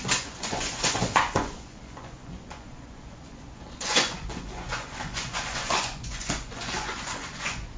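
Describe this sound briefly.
A hockey card hobby box being opened by hand and its packs pulled out and stacked.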